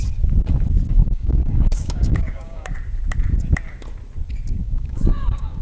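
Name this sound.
tennis ball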